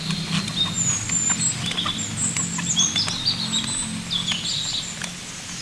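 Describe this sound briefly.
Birds chirping and twittering in a natural ambience, over a faint low hum.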